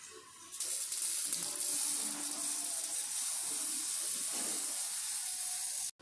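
Loud, steady hiss from a shop tool worked on the exhaust mid-pipe under the car, starting about half a second in and cutting off suddenly near the end.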